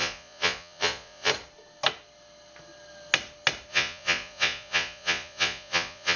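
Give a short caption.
Blacksmith's hand hammer striking hot steel on the horn of an anvil, forging a wood-carving chisel.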